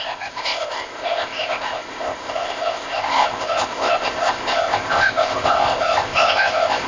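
A flock of birds giving many short, overlapping calls, growing denser and louder from about two and a half seconds in.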